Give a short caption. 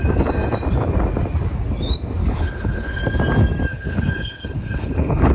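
New York City subway train running with its wheels squealing on the rails. Several high, steady squeal tones come and go over a low rumble and the clicking of the wheels on the track.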